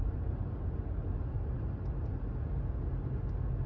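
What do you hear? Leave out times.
BMW 760 being driven hard while warm, a test for its coughing fault: steady engine and road rumble with no clear change in pitch.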